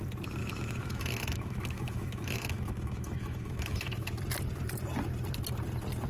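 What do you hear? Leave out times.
Small motorboat's outboard engine running steadily underway, a constant low hum.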